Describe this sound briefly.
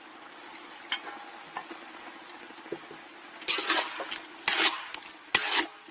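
Beef slices sizzling in a hot metal wok while a spatula scrapes and knocks against the pan in quick strokes, some of them ringing.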